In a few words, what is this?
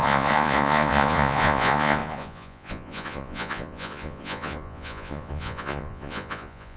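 engine starter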